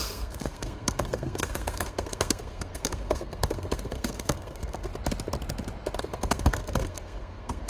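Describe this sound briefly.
Typing on a computer keyboard: a quick, irregular run of key clicks as a line of text is typed.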